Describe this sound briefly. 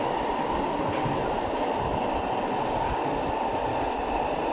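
SMRT C651 metro train heard from inside the carriage while running at a steady speed: a constant rush and rumble of wheels and motors that holds the same level and pitch throughout.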